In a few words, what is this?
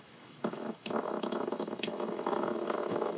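draining coolant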